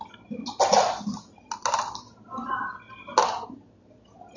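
Thin disposable plastic cups being handled and set down on a stacked cup pyramid: several light, sharp plastic clicks with soft handling noise between them.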